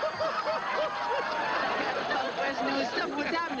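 Studio audience laughing, with one voice laughing hard in quick repeated 'ha-ha' pulses, about five a second, over the first second and a half. Talk starts near the end.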